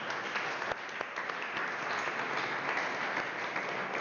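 A small audience applauding, a steady run of hand claps.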